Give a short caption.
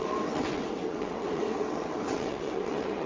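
Train running steadily on a single-track branch line, its wheels clicking over rail joints.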